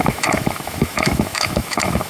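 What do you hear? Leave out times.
Footsteps walking on a wet concrete road strewn with leaves and branches.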